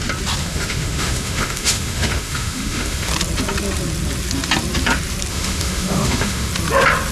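Rasagullas cooking in a pot of hot sugar syrup: a steady bubbling sizzle with a ladle stirring and knocking against the pot now and then. The sound cuts off abruptly near the end.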